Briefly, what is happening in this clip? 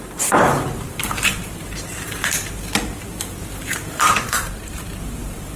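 Scattered crinkles and clicks of hands handling masking tape, a thin brass sheet and a flattened cardboard pack.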